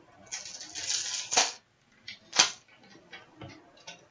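Plastic wrapper of a hockey card pack crinkling and tearing for about a second, with sharp clicks and light taps of cards being handled.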